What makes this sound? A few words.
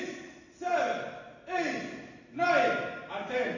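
voice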